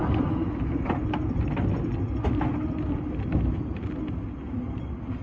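Hong Kong sixth-generation teak-bodied double-deck tram heard from on board as it runs along the street track: a steady low rumble with a constant low hum, and several sharp clicks from the wheels and running gear.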